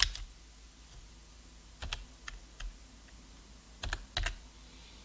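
Computer keyboard being typed on slowly: about seven separate key clicks with uneven pauses between them, some coming in quick pairs.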